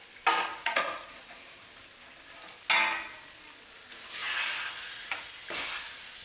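A metal spoon stirring and scraping a vegetable dish in a wok-style pan on a gas stove, with sharp clanks of metal on metal about half a second in, at a second, and at three seconds. Frying sizzle rises in the second half as the dish heats.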